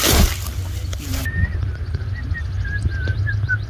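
A bare foot steps down onto the grassy bank right beside the microphone, making a brief, loud rustling thump. After that, faint high bird chirps repeat in the background.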